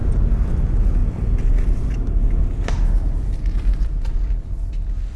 Maasvlakte Rotterdam, Netherlands - Maasvlakte containers
Container terminal at the port. Soundfield ST350, stereo decode.
Zuid-Holland, Nederland, 28 December 2014